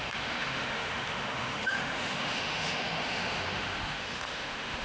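A few sharp clicks from a backpack strap and its plastic buckle being handled, the loudest about one and a half seconds in, over a steady background of distant traffic.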